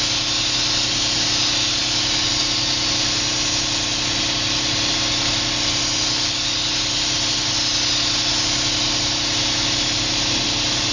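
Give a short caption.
Compressed-air paint spray gun hissing steadily as it sprays a coat of paint onto a car's hood, swelling and easing as it passes back and forth, over a steady machine hum.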